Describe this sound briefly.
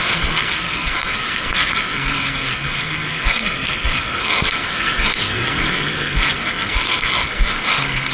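Ocean surf washing up the beach, a steady hiss heard through a waterproof GoPro housing, with many irregular sharp knocks from the housing bumping as it swings on its cord around the walker's neck.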